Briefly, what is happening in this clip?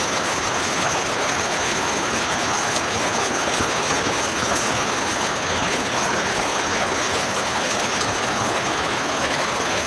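Steady heavy rain, an even hiss peppered with sharper individual drop hits.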